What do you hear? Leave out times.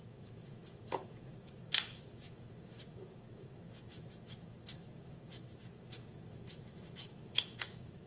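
Thin square neodymium block magnets clicking sharply as they snap together and are slid apart: a string of irregular metallic clicks.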